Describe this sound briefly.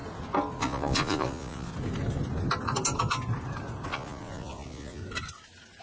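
Hand work on metal: a screwdriver turning slotted screws on a cylinder lawn mower's blade assembly, with scraping and sharp metal clicks.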